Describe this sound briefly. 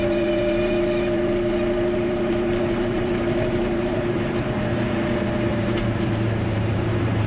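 Goggomobil's air-cooled two-stroke twin engine pulling the car along at a steady pace, heard from inside the small cabin with road noise.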